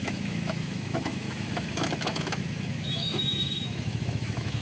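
Motorcycle engine idling steadily, with a cluster of sharp clicks about two seconds in and a short high tone just after three seconds.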